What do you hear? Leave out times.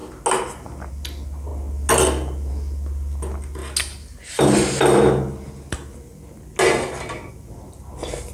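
Close-miked eating sounds: about six short sounds of sipping and chewing noodles and soup from a metal spoon.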